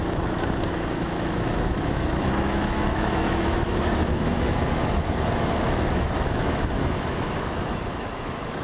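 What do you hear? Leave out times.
Onboard sound of a Honda Cadet kart's single-cylinder four-stroke engine at racing speed, its note rising and falling repeatedly as the revs climb on the straights and drop into the corners.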